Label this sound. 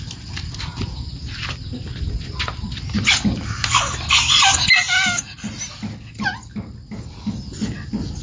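dog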